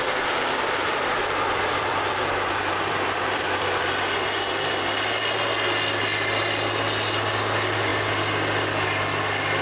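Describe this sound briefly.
Cat 245B excavator's diesel engine running steadily under load.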